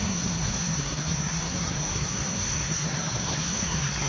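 Insects droning steadily in one unbroken high-pitched note, over a steady low rumble.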